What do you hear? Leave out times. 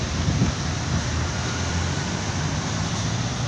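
Steady road traffic noise from a busy multi-lane road: a continuous hiss of passing vehicles with a low rumble underneath.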